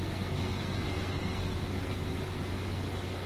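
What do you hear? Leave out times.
Steady low machine hum with a few faint steady higher tones over it, unchanging throughout.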